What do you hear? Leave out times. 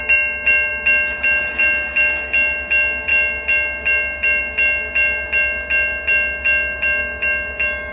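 Railroad grade-crossing warning bell ringing in rapid, evenly spaced strokes: the crossing signal is activated for an approaching train.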